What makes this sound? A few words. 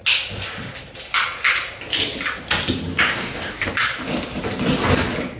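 handling noise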